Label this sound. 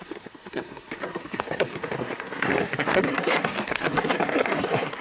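horse hooves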